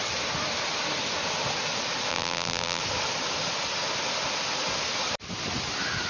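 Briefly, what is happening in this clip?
Mallela Theertham waterfall crashing into its rock pool: a loud, steady rush of falling water.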